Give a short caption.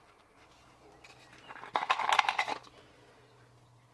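Small steel nuts and bolts clinking and scraping as they are picked up and run on by hand to fix a brass valve body to a steam engine crankcase, with three louder clatters of metal parts.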